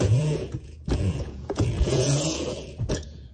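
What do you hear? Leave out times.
Bike being ridden hard over snow: rushing, scraping tyre and riding noise that comes in uneven surges, with a few sharp knocks.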